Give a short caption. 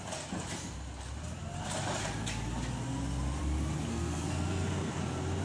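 Peterbilt automated side-loader garbage truck at work: its diesel engine runs and revs up and down in rising and falling pitch to drive the hydraulics, with short air-brake hisses.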